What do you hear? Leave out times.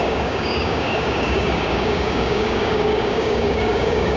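A MARTA rail car running on the line, heard from inside the car: a steady, loud rumble of wheels on track.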